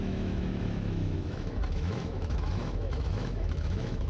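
A truck engine falling back in pitch after a rev, fading over the first second into a steady low exhaust rumble.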